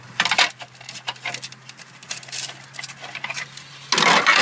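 Thin carbon-fibre drone frame shells clicking and knocking against each other as they are handled and fitted together, with a sharp clack about half a second in and a longer scraping rustle near the end.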